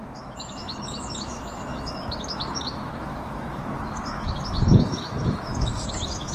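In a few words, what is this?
birds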